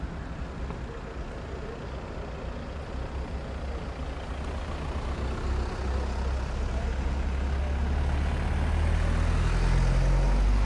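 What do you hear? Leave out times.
A car drives past on the street close by.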